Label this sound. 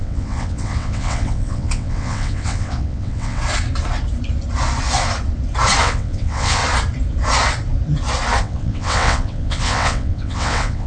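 pet brush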